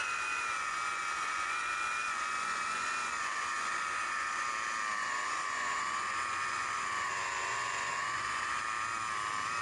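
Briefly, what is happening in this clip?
JPT 21-volt cordless angle grinder used as a rotary polisher, its foam buffing pad running at slow speed and working cutting compound into car paint.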